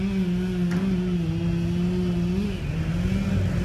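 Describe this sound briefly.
Tow-behind brush chipper's engine running.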